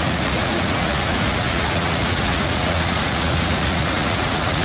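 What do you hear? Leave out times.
Ban Gioc Waterfall's heavy cascades pouring into the plunge pool: a steady, dense rush of falling water.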